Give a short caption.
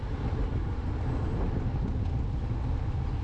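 Wind rushing over the microphone of a road bike descending at speed, a steady, heavy low rumble with hiss above it.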